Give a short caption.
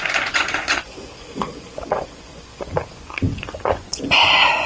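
Carbonated peach-lemon soda poured from a plastic bottle over ice into a tall glass and fizzing, with scattered clicks and knocks from the bottle and glass being handled.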